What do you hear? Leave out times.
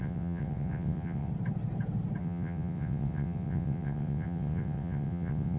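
Inside a semi truck's cab.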